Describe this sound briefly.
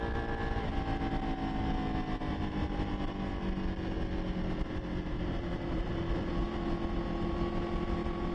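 Ducati 959 Panigale's Superquadro V-twin heard from the rider's seat at road speed.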